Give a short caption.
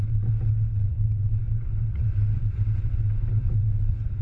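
Sportfishing boat's engines running with a steady, deep drone, with wind and water noise over it.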